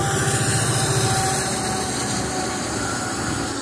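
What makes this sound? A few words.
freight train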